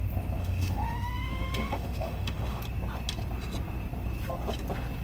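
Chicken hen giving one drawn-out, slightly rising call about half a second in, with soft scratches and clicks in the coop around it.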